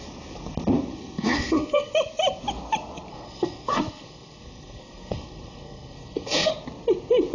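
A cat meowing in short calls that come in two clusters, with a few sharp knocks in between.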